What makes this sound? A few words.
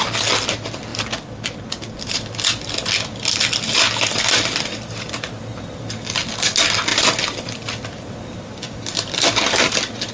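foil wrapper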